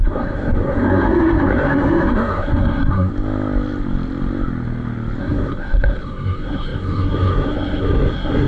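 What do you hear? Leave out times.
Pit bike's small single-cylinder four-stroke engine heard close up from on board, revving up and dropping back again and again as the rider accelerates, shifts and brakes around the dirt track.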